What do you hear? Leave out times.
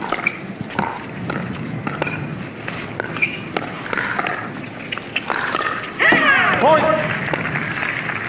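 Pickleball rally: paddles striking the hard plastic ball in a run of sharp pops at irregular spacing.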